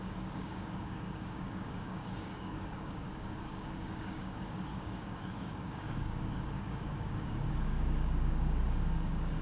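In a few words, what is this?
car engine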